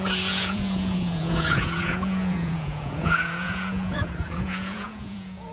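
Car engine held at high revs, its pitch wavering slightly, while the tyres spin and squeal on asphalt in a smoky burnout.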